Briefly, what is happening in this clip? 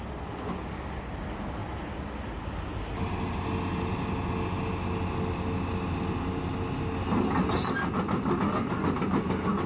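Volvo EC380DL crawler excavator travelling, its steel tracks clanking and squealing over its engine's running.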